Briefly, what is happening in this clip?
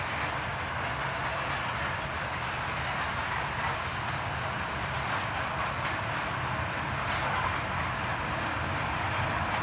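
Freight train wagons rolling past on the rails.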